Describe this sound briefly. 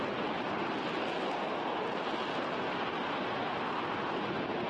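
RS-25 liquid-hydrogen/liquid-oxygen rocket engine firing steadily in a hot-fire test: a constant, unbroken rush of noise that neither rises nor falls.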